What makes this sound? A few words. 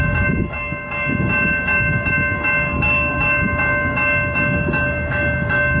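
crossing bell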